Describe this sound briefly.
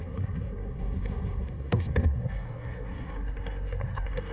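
Irregular clicks, knocks and scrapes of hands and gear being handled under a car's dashboard, over a steady low rumble.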